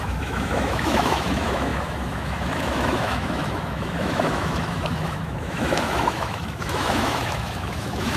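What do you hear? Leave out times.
Small waves washing up and draining back over wet sand and shingle at the water's edge.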